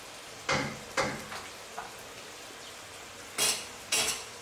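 Wooden spoon knocking against a cooking pot: two pairs of short, sharp knocks, each pair about half a second apart, with about two and a half seconds between the pairs.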